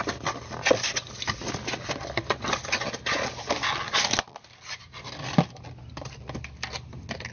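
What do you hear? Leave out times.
Printed cardboard comic storage box being folded together by hand: stiff card scraping, creasing and rustling.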